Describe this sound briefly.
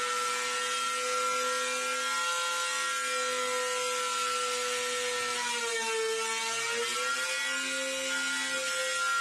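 Electric jigsaw cutting a Corian solid-surface countertop.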